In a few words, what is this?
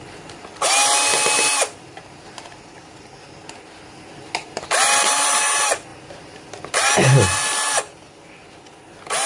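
power screwdriver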